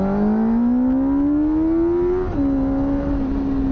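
Benelli 600i motorcycle's inline-four engine accelerating, its note rising steadily for about two and a half seconds, then dropping sharply at an upshift and holding steady.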